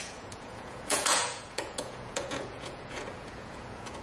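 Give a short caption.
Sharp metallic clicks and clacks of hand tools on hose clamps as a coolant line is worked off the EGR cooler pipe.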